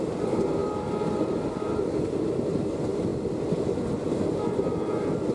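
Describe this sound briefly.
A passenger train running at speed, heard from inside a coach: a steady rumble and rattle of wheels on the track.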